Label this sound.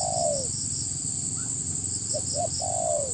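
dove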